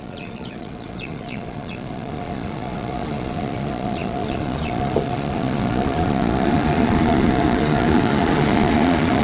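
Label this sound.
freight train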